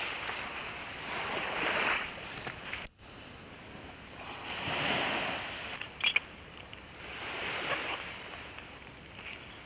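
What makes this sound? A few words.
waves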